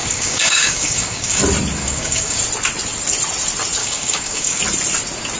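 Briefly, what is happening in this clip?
Garden hose spraying water onto pigs and the wet concrete floor of their pen: a steady hiss and splatter, with scattered splashes and knocks.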